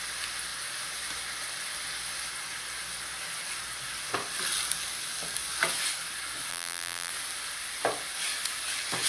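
Chopped onions sizzling steadily in hot oil in a stainless steel pot, sweating in salt at the start of a sofrito. From about four seconds in, a wooden spoon stirs them, with a few short scrapes against the pot, the strongest near the end.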